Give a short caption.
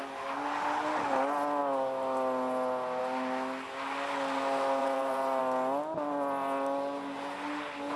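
Car engine revved up hard and held at high revs with small wavers while the car spins doughnuts with its tyres screeching.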